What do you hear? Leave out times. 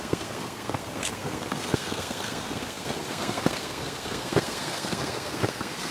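Wind blowing across the phone's microphone: a steady rush with frequent small crackles.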